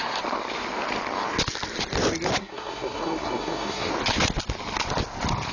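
Handheld camera being handled outdoors: a steady rushing noise over the microphone with several knocks and bumps.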